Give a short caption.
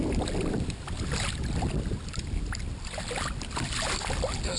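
Wind buffeting the microphone and water washing against a kayak hull on choppy open sea, with a few sharp clicks.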